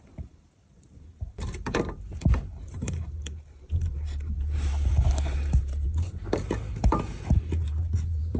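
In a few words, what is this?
handling noise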